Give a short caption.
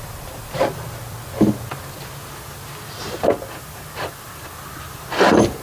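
Sharp wooden knocks on heavy log timber.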